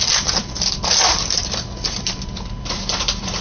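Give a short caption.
A foil wrapper of a trading-card pack crinkling and tearing as it is opened by hand: a run of sharp crackles.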